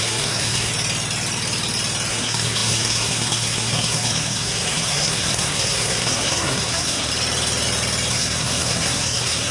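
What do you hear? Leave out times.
1947 Farmall H tractor's four-cylinder engine idling steadily just after a cold start; the owner thinks it is missing on one cylinder.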